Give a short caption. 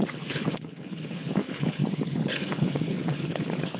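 Rushing wind on the microphone of an action camera carried on a downhill mountain bike descent, mixed with tyres running over a dirt trail and the bike rattling over bumps. The noise drops out briefly several times.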